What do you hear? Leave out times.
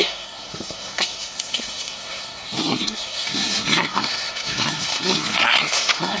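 Gordon Setter puppies play-fighting.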